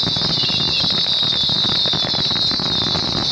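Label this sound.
fireworks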